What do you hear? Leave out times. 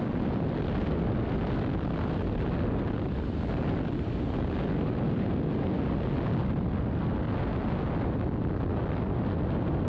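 Freefall wind rushing over a skydiver's helmet-camera microphone: a loud, steady, deep rush that does not change.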